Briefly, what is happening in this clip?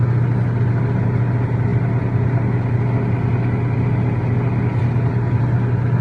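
Haier top-load washing machine running with a steady mechanical hum.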